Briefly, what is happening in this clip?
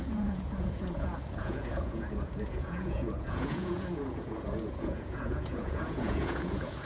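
Voices talking over the steady low rumble of a boat at sea, with wind and water noise on the microphone.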